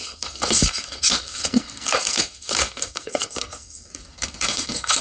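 Aluminium tripod being collapsed by hand: its telescoping legs sliding in and their plastic flip locks clicking, heard as a scattered series of sharp clicks and knocks.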